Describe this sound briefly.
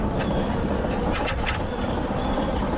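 Bicycle ride from the rider's position: a steady low rush of wind on the microphone and tyres rolling, with irregular sharp clicks and rattles from the bike.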